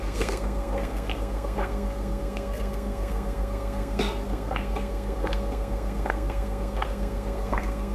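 Close-miked drinking of juice from a glass: wet mouth clicks, sips and swallows about twice a second, over a steady low hum.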